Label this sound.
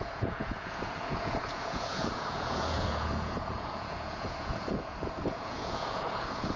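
fire engine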